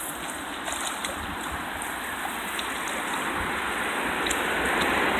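Footsteps wading slowly through ankle-deep water in sandals: soft sloshing over a steady hiss.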